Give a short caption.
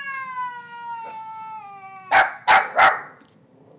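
A domestic cat giving a series of long, drawn-out growling yowls that rise and fall in pitch, broken by short sharp hisses. It is the sound of a frightened cat warning off a threat.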